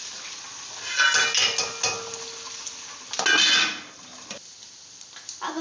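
A spoon scraping and clanking against a metal cooking pot while onions are stirred, in two short bursts of clatter with a brief metallic ring, about a second in and again past halfway.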